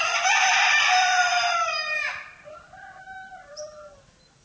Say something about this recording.
Morning rooster (local time 5a.m.). Recorder - Tascam DR100mk3, mic - LOM Usi Pro